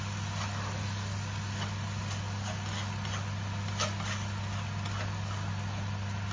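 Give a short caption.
A steady low hum, with a black slotted spatula stirring and scraping a watery curry in a non-stick frying pan.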